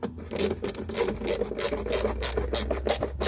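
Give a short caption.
Small ratchet handle with a screwdriver bit clicking rapidly in two long runs as screws are driven into a plastic mudflap, with scattered handling clicks before them.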